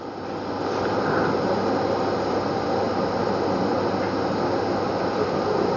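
Steady background room noise with no speech, a little louder from about half a second in.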